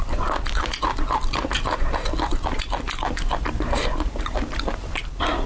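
Close-miked chewing of a spicy mixed dish: a dense, irregular run of wet crunching and smacking mouth sounds, several a second.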